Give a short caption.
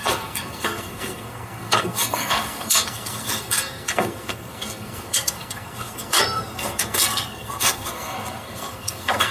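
Hand wrench and loose bolts clinking against the metal of the engine's fan assembly as it is unbolted: scattered light metallic clinks and taps.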